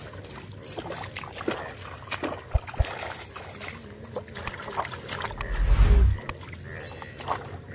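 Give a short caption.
Hands splashing and sloshing in the shallow water of a flooded field while groping for fish.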